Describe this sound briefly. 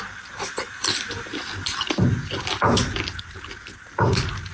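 Close-up eating sounds: a person chewing a mouthful of rice and meat eaten by hand, with wet mouth clicks and smacks.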